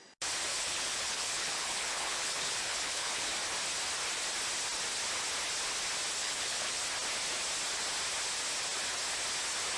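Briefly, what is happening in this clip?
Super Hornet-family jet engines running with a steady whine and thin high turbine tones.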